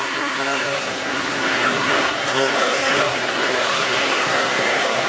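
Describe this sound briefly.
A pack of winged sprint cars racing on a dirt oval, several engines running hard at once in a steady, dense drone.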